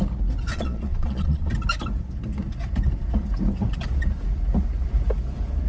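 Ford Endeavour SUV on the move, heard from inside the cabin: a steady low road and engine rumble with scattered small knocks and rattles.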